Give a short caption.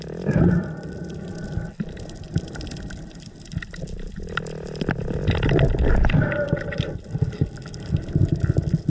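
Underwater sound picked up inside an action camera's housing: water rushing and bubbling around the swimmer, with a frequent crackle of sharp clicks.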